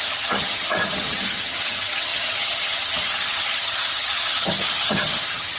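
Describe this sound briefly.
Shredded hash browns and bacon frying in pans on a gas stove.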